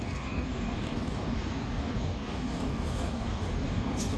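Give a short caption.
Steady low rumble of city street noise.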